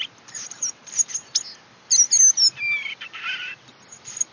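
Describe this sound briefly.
European robin singing.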